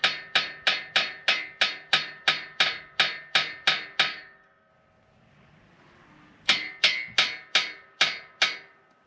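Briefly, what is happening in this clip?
Hammer striking steel on a disc harrow, each blow ringing with a metallic tone.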